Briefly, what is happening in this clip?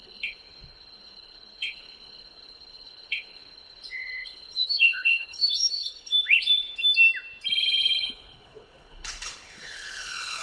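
Cloud-forest animal sounds.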